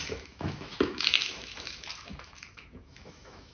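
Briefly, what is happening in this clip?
Sweet wrapper crinkling in the fingers as a small wrapped candy is unwrapped and handled, in irregular bursts with short pauses.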